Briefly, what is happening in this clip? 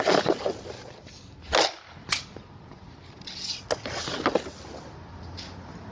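Hockey slap shots with a light composite Bauer Agent stick.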